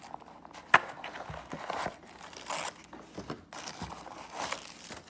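Tissue paper crinkling and rustling in irregular bursts as packing stuffing is pulled out of a leather bag, with one sharp click about half a second in.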